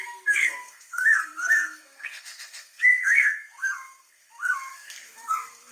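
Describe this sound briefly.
Black-throated laughingthrush (poksay Hongkong) singing loudly: a varied string of whistled, slurred notes that rise and fall, mixed with harsh rattling chatter and quick runs of repeated notes.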